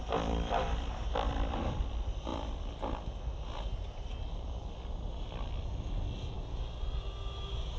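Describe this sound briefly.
Align T-Rex 760X electric RC helicopter flying at low head speed, its rotor and motor whine rising and falling in pitch as it moves about the sky. Wind buffets the microphone throughout as a low rumble.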